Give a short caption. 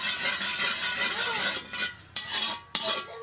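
Long metal spatula scraping and stirring spices in a little oil in a steel kadai.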